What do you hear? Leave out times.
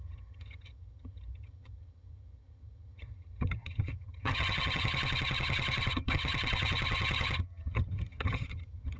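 Airsoft guns firing in rapid automatic bursts.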